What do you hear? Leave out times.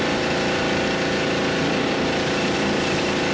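Small engine running steadily.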